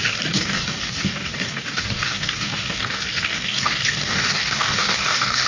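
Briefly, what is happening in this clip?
Food sizzling in a hot pan.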